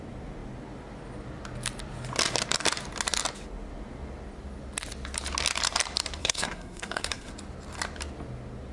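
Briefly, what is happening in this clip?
Glossy sticker sheet being handled and stickers peeled off its backing.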